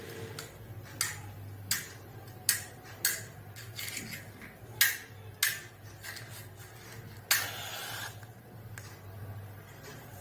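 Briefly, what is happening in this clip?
A matchstick struck again and again against the striking strip of a matchbox: a series of short, sharp scrapes.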